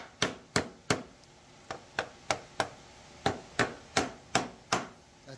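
Small wooden mallet tapping a glued wooden patch down into its chiselled recess in an oak board, driving it fully home. Light, even knocks about three a second, with a pause of about a second early on.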